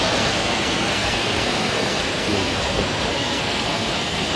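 Mountain river rushing over rocks below: a steady, even rush of water.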